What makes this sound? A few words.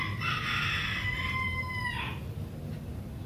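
rooster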